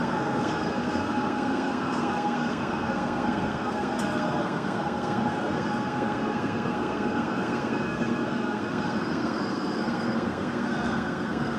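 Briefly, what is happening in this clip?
Steady running noise of a Gwangju Metro Line 1 subway train, heard from inside the car.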